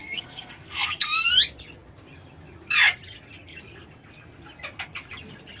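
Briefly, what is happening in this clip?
Ringneck parakeets calling in sharp, loud screeches in short bursts.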